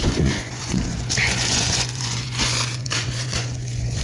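Plastic packaging air bags crinkling and crumpling as they are crushed and handled, with two sharp snaps a half second apart about three seconds in.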